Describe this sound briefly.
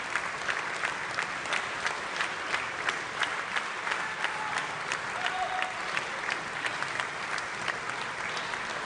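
Audience applauding, a dense steady clapping with individual sharp claps close by standing out.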